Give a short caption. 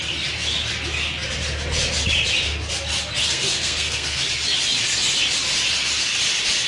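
A flock of budgerigars chattering steadily while feeding, a dense high twittering without pause.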